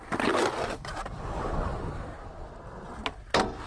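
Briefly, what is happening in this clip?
Skateboard rolling and carving on concrete, with long scraping grinds of the metal trucks along coping and ledges.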